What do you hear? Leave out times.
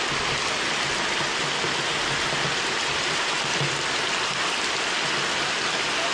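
Heavy tropical downpour falling steadily, an even hiss of rain with no let-up.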